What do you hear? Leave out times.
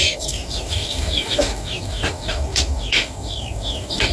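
Birds chirping repeatedly in short high calls, with a few scattered clicks and knocks.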